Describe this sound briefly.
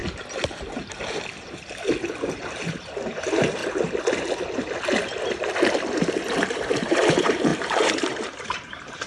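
Lake water lapping and splashing against a dock.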